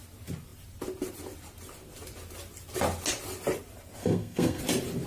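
Cardboard box being handled and pushed across a desk: faint taps and rubbing, then a cluster of sharp knocks about three seconds in.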